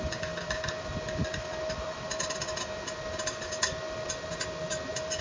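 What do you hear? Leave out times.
Stick-welding arc on hollow steel tubing crackling in several short spurts, as tack welds, over a steady whine from the inverter welding machine.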